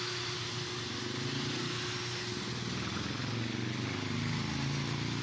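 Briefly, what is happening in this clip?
Street traffic: a steady roar of vehicles over a constant low hum.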